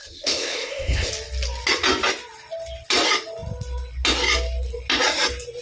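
Slotted metal spatula scraping and clanking against a steel wok while folding an egg omelette, in about five short scrapes roughly a second apart.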